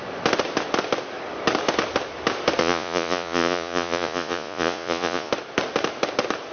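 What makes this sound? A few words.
fireworks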